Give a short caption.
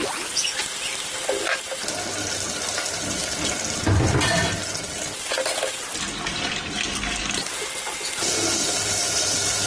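Food frying in hot oil in an aluminium pot.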